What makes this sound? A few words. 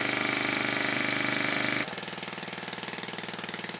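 air engine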